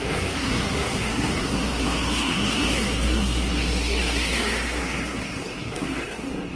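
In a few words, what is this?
car traffic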